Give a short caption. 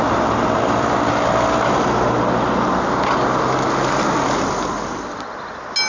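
Road traffic driving over a level crossing.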